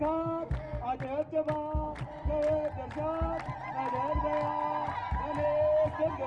Kebena, Addis Ababa, Éthiopie - Timkat celebration
D'habitude, c'est un simple terrain de football sans herbe mais ce lundi matin beaucoup de monde aux vêtements colorés s'est réuni. Les orthodoxes célèbrent Timkat (Epiphanie) depuis la nuit dernière par des prières et des chants. Ce lundi matin, c'est la fin de la cérémonie, des petits groupes se réunissent et chantent. Le premier, de jeunes hommes et femmes jouent successivement du tambour entourés par d'autres femmes et hommes qui chantent a cappella et frappent dans leurs mains. A la fin du son, on entend un autre groupe. Ce sont majoritairement des femmes réunies autour d'un homme qui chante au micro.
Au même moment, à quelques rues plus au Nord, plus de 10.000 personnes (sans doute) sont réunis sur un terrain de foot bien plus grand pour célébrer également Timkat.
Addis Ababa, Ethiopia, 19 January 2015